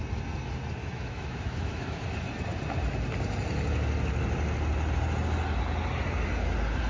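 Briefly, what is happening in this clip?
Steady low rumble of road traffic.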